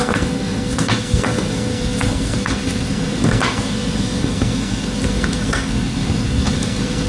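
Pocket-knife blade tip picking and prying at the plastic housing of a USB-C connector: scattered small clicks and scrapes, most in the first half, with one more about five and a half seconds in, over a steady low hum.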